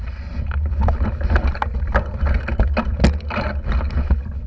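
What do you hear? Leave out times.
Mountain bike rolling over a rocky trail, heard from a microphone mounted on the bike by the front wheel: a steady low rumble of vibration and wind on the microphone, with frequent sharp clicks and knocks as the tyres strike the stones.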